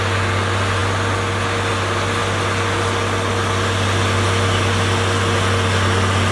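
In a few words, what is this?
bulldozer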